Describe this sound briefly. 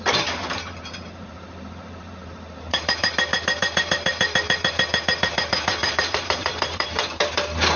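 Hydraulic rock breaker on a Tata Hitachi excavator hammering a boulder.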